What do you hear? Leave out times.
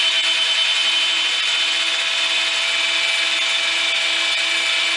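Electric motor and rotor drive of a Hirobo Vertol tandem-rotor model helicopter spinning up.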